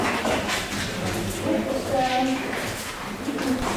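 A bird's low cooing mixed with faint, indistinct voices and a few scuffs, echoing in a vaulted stone room.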